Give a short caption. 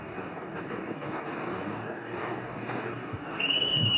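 Steady background noise with a few faint clicks.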